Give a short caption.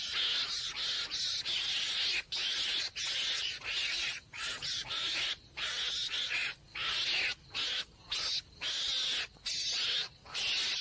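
Recorded mongoose (garangan) calls played as a hunting lure.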